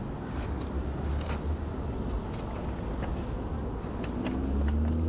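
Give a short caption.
Traffic at a city intersection: steady road noise from passing cars.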